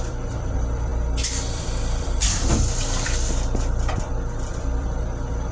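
Metro-North M7 railcar toilet flushing: water hisses into the stainless-steel bowl in two bursts, about one and a half and nearly two and a half seconds in, and swirls down the drain, over a steady low hum.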